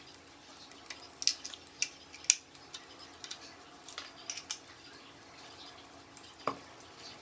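Phillips screwdriver turning out small screws from a plastic coin-slot housing: scattered light clicks and ticks of metal on plastic, with a slightly heavier knock near the end.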